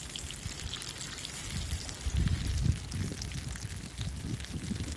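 Hot oil sizzling and popping in a frying pan around a whole pan-fried brown trout, a fine crackle of many small pops. Low rumbles come and go under it, loudest about two to three seconds in.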